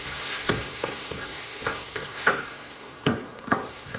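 A steel spoon stirring onion-tomato masala in a stainless steel kadai, clinking and scraping against the pan at irregular intervals over a steady frying sizzle.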